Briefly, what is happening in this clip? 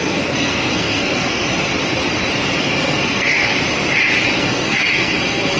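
Servo-driven six-colour rotogravure printing machine running steadily on BOPP plastic film: a continuous mechanical whir and hum from its rollers and drives.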